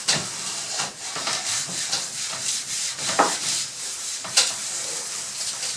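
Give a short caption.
Shellac polishing pad rubbed in circles over a walnut-veneered tabletop while top-coat shellac is applied by hand: a faint, soft rubbing with many small irregular ticks and taps.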